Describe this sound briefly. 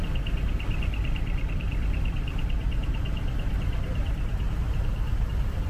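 Diesel engines of parked decorated art trucks (dekotora) idling, a steady low rumble.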